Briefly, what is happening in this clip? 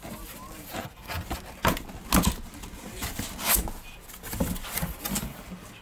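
Cardboard box being opened and unpacked by hand: packing tape and cardboard tearing, with irregular rustles, scrapes and sharp snaps as the packaging is pulled apart.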